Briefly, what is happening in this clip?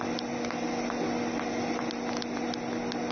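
TIG welding arc from a Migatronic PI200 inverter, run on a foot pedal in pulse mode along a steel plate seam.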